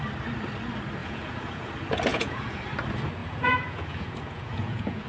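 A vehicle horn gives one short toot about three and a half seconds in, over a steady low background rumble. A brief rustling scrape comes a little over two seconds in.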